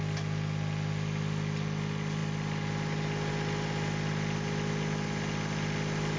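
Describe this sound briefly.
An engine idling steadily, a low, even hum that holds without change.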